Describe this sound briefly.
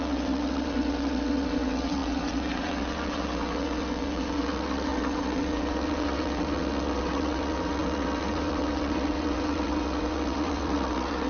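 Cat skid steer's diesel engine running steadily while the machine drives along a gravel road with a full bucket.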